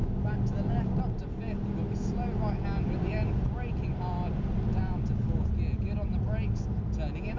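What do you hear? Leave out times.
Ford Focus RS's turbocharged engine running hard under full throttle in fourth gear, heard from inside the cabin.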